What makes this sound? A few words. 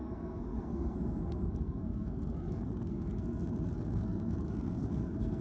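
jet engine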